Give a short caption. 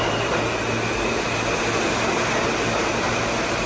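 R160B subway train pulling out of the station and gathering speed: a steady low hum and running noise.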